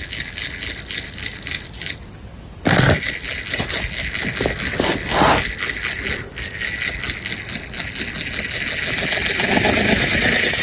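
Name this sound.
toy train motor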